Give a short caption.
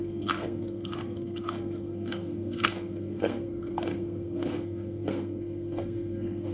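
Close-up chewing and biting of crisp raw vegetable slices, cucumber among them.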